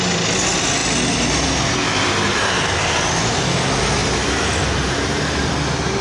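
Double-decker bus engine pulling away and fading as the bus drives off, a low rumble with the slight blow of a burst exhaust, and a faint rising whine partway through.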